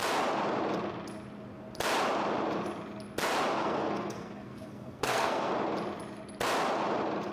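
Glock 17 9mm pistol fired five times, slowly, about a second and a half apart. Each shot rings on in the echo of an indoor range.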